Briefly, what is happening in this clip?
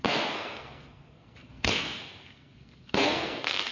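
Hand-held five-shot Roman candle firing its balls with report.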